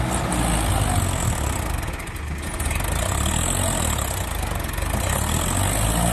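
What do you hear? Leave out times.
Swaraj 855 FE tractor's three-cylinder diesel engine running hard under load as it pulls a heavily loaded trailer through mud, its pitch rising and falling.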